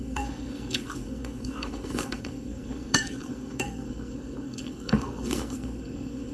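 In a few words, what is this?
spoon and bowl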